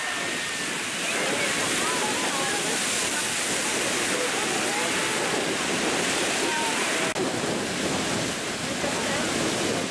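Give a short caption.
Beehive Geyser erupting: a steady, full rushing roar of its water-and-steam column.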